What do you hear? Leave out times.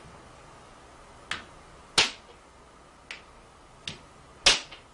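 A pointer tapping on a wall reading chart: about eleven sharp taps at uneven intervals.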